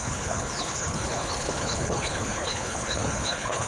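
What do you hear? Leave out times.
EMD WDP-4D diesel locomotive's two-stroke V16 engine running under power as it approaches with a passenger train.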